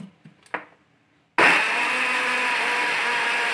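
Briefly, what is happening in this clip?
Moulinex blender running, blending ripe and raw mango pieces with a little water into a thick pulp.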